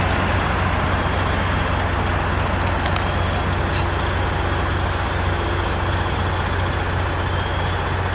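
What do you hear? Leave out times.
Fire engine's engine running steadily with a constant low rumble.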